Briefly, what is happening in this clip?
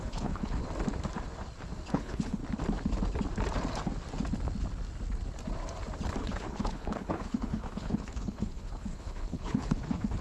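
Mountain bike riding down a rough bike-park trail: a continuous, uneven rattle of tyres over dirt and stones, with the chain and frame clattering over a low rumble.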